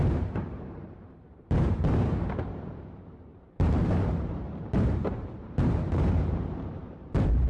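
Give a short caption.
Aerial firework shells bursting.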